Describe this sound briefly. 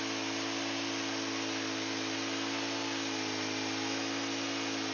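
Portable band sawmill running as its blade cuts through a walnut log.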